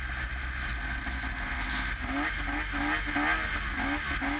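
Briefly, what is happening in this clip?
Snowmobile engine running hard through deep snow, its pitch rising and falling again and again as the throttle is worked, over a steady low rumble.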